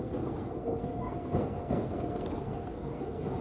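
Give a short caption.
Interior of a Kōnan Railway Ōwani Line electric train running, a steady rumble with the clickety-clack of the wheels over rail joints.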